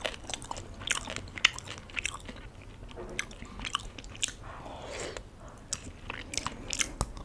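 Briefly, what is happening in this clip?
Close-miked chewing and crunching of Indian chaat, a raj kachori's crisp fried shell with yogurt and chutneys.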